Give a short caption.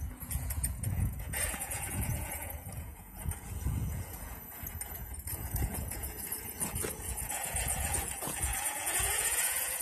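The brushless electric motor of a 1/5-scale Losi DBXL (Castle Mamba XLX system on 8S) whines steadily under load while the buggy tows a loaded cart.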